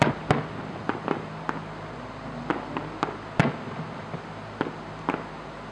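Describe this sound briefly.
Aerial firework shells bursting in a display.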